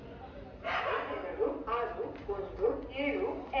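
Railway station public-address announcement over the platform loudspeakers, starting about a second in, announcing the arriving train.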